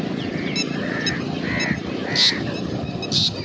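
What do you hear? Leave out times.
Pheasant-tailed jacana calling.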